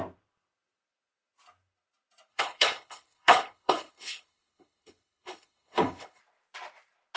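Irregular wooden knocks and clunks as a tall timber post is handled and set against the boat's floor, in small clusters with pauses between.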